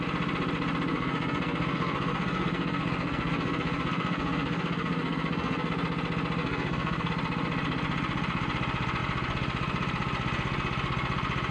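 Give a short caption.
Woodland Mills HM122 portable bandsaw mill running steadily as the mill head is pushed through a log, its gas engine driving the band blade.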